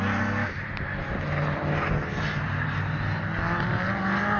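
Racing saloon car engines running hard as the cars pass on the circuit, their note shifting in pitch several times.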